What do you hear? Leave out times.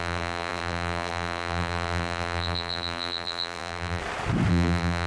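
Steady rain falling, an even hiss.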